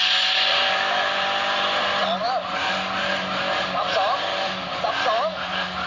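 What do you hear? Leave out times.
Diesel 4x4 pickup engine revving hard under full load on an off-road hill climb.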